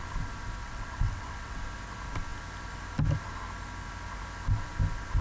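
A few computer mouse clicks and soft knocks, the loudest about three seconds in, over a steady electrical hum and hiss.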